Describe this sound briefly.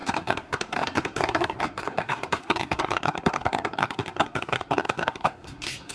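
Long press-on fingernails tapping and clicking rapidly, ASMR-style.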